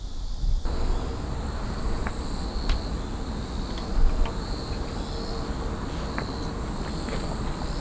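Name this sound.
insects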